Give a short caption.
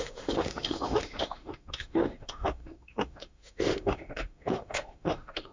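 Close-miked chewing and crunching of a hand-eaten mouthful of fried pork, rice and leafy greens.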